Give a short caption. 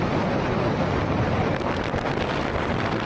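Loud wind rushing over the microphone at riding speed, with motorcycle engines running underneath.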